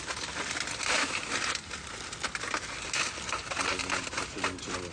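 Dry wood cracking and snapping in irregular sharp cracks, some louder than others.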